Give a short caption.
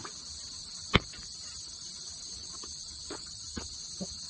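Steady high-pitched chorus of night insects.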